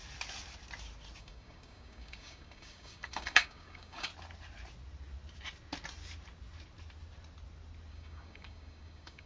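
An RC car chassis being handled and turned over on a wooden board: scattered light clicks and rattles of its plastic and metal parts, with one sharp knock about three seconds in, over a low steady hum.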